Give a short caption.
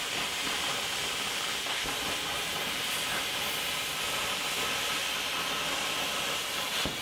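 Hypertherm Powermax45 XP plasma cutter drag-cutting quarter-inch plate along a straight edge.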